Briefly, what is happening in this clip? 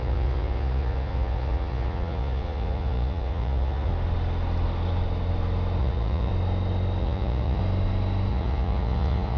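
Motorcycle engine running at low town-riding speeds, heard on board the bike: a steady low engine note that rises and falls gently with the throttle.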